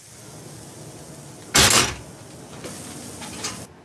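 A single sharp knock about two seconds in, ringing out briefly over quiet room tone, followed by a couple of faint soft rustles.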